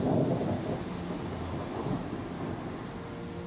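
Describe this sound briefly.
Bellagio fountain jets firing across the lake.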